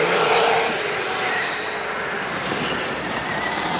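Electric motors and geared drivetrains of scale RC crawler trucks whining steadily as they drive over a dirt trail. One truck rolls close by near the end.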